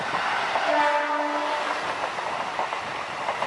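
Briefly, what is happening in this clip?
Mumbai suburban electric multiple-unit local trains passing at speed close by, with steel wheels clattering over the rail joints.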